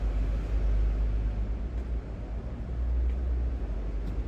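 Double-deck electric tram running, heard from on board: a steady, loud, low rumble with rolling noise and a few faint clicks.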